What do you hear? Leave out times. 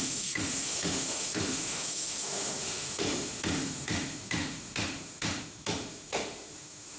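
Steel hand tool knocking against concrete inside the ring cut by a core drill, working the drilled concrete core loose.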